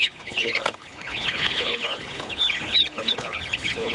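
Young chickens crowded in a box, cheeping and clucking continuously with many high calls overlapping and some lower clucks, while birds are grabbed by the legs and lifted out.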